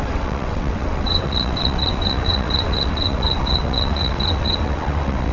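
Cricket chirping in a steady rhythm, about four short high chirps a second, starting about a second in and pausing briefly near the end, over a steady low background rumble.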